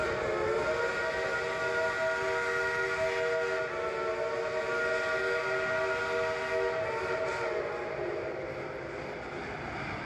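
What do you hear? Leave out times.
Steam locomotive's chime whistle sounding several notes at once in long blasts.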